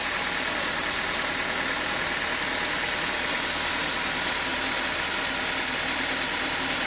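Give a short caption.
Band sawmill running, its blade cutting through a teak log.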